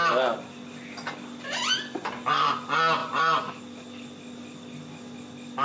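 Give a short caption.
Goose honking in three quick bursts of three honks each, over a steady low hum.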